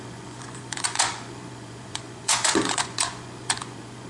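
Circle Crystal Pyraminx twisty puzzle being turned by hand, its plastic faces clicking as they rotate: two clicks about a second in, then a run of about five more.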